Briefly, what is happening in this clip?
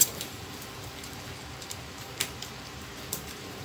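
A few small, sparse metallic clicks and light scrapes as a thin metal blade works the spring and carbon brush holder inside a Bosch GWS 900-100S angle grinder, seating a new carbon brush.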